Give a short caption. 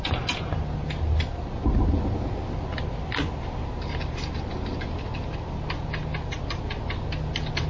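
Small paintbrush dabbing paint through a stencil onto a weathered driftwood plank.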